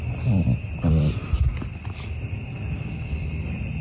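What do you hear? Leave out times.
Evening chorus of crickets and other insects.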